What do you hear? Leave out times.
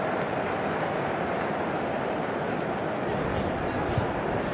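Steady stadium ambience on a football broadcast: an even, crowd-like hum with no distinct shouts or ball strikes.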